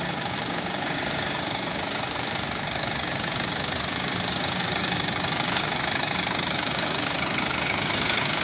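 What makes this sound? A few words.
bus engine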